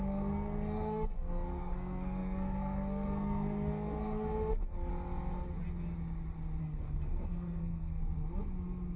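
Ferrari F430 Scuderia's V8 engine heard from inside the cabin under hard acceleration, its pitch climbing through the revs and dropping abruptly at two quick gear changes, about a second in and about four seconds in. After that the engine note runs lower and eases off, with two short upward blips near the end.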